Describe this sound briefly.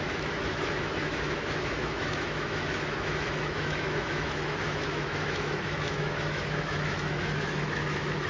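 Waste-oil re-refining plant machinery running steadily.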